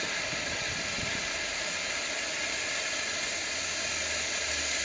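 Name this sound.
bengal flare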